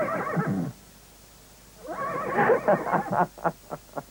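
A man laughing loudly: one long laugh, then after about a second's pause another that breaks into a string of short chuckles, about four a second, fading out.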